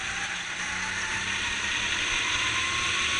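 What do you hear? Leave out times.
Onboard sound of a Sodi rental go-kart driven at speed, its motor's pitch rising and falling again and again as it accelerates out of corners and slows into them, over a steady noise of the running kart.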